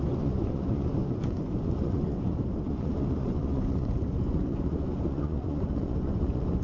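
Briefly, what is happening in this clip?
Steady in-cabin driving noise of a GAZ M-20 Pobeda, with its rear axle's cyclic hum that rises and falls with road speed, even on overrun, and which the owner likens to a steam locomotive.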